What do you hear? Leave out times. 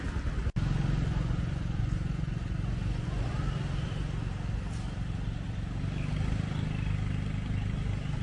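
Outdoor street ambience with a steady low hum of distant motor traffic, cut together from several takes.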